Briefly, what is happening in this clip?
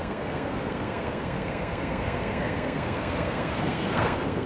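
Ocean surf breaking on a beach.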